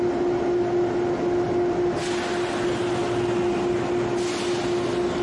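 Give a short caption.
Amtrak ACS-64 electric locomotive standing at the platform, its equipment giving a loud steady hum.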